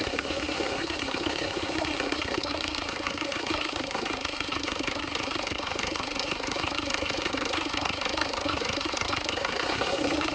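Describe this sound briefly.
Massey Ferguson 35 tractor's diesel engine idling just after a cold start, with a diesel knock.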